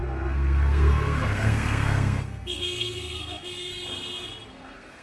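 A motor vehicle passes close by, its engine rumble building and then fading over about three seconds. It is followed by a high, steady pitched tone lasting about two seconds.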